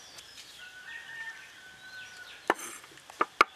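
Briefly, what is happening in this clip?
Cleaver chopping shallots and red chilli on a wooden board. It starts with a few scattered single knocks.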